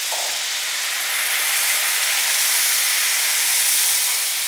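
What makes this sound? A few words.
sizzling pan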